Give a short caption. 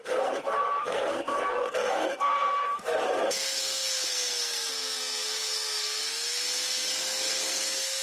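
Metalworking sounds.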